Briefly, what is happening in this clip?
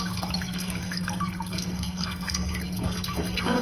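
Small solar fountain's water spraying and dripping back onto the solar panel and into its basin.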